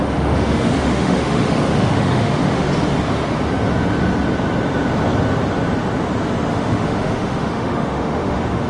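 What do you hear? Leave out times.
Steady low rumbling background noise.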